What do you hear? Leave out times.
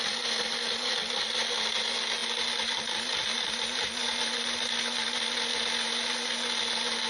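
A few knocks and clicks as the cup is fitted onto the Magic Bullet base.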